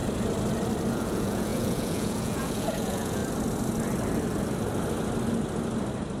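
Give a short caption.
Steady background of a large hall: a low steady hum under a wash of indistinct voices.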